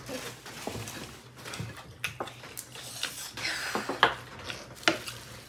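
A spoon and dishes clinking lightly at a meal: scattered small knocks and clicks, the sharpest a little past four seconds in.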